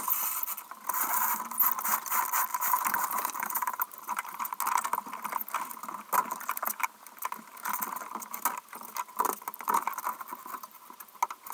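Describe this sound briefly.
Ridas 26 sailboat being sailed: sail cloth flapping and lines, blocks and fittings knocking and rattling as the crew handle the sail, in gusts.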